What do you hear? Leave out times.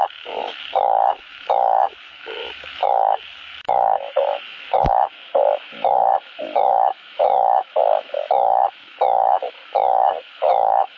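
Blunt-headed burrowing frogs (Glyphoglossus molossus) giving their mating call.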